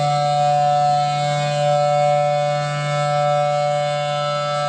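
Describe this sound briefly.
Federal Signal Thunderbolt 1000T siren sounding a steady alert, a loud two-tone chord held at one pitch.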